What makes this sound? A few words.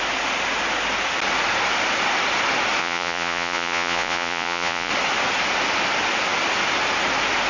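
hiss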